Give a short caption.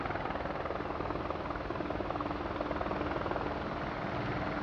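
AH-64 Apache attack helicopter flying low.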